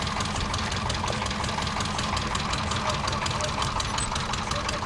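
Small wooden fishing boat's engine running steadily, a rapid even beat of firing strokes.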